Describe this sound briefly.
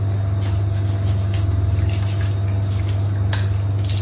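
A steady low electrical hum with faint, scattered small clicks and soft wet squishing from macaques eating and handling dragon fruit.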